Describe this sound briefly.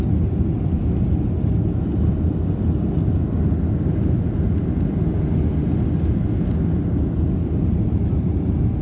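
Cabin noise of an airliner at takeoff power, lifting off and climbing out, heard from a seat over the wing: a steady deep rumble of engines and rushing air that holds level throughout.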